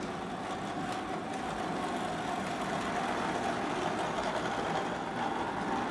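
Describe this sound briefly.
O gauge three-rail model freight train rolling past: a steady rumble of metal wheels on the track.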